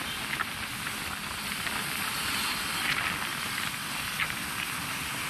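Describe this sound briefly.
Steady rush of wind and road noise from a motorcycle riding at around 50 km/h, with a few faint ticks.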